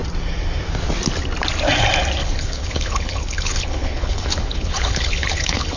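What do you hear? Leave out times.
Creek water trickling and splashing, with a few sharp clicks, as a gloved hand pulls wet sticks and mud out of the shallow water around a beaver trap.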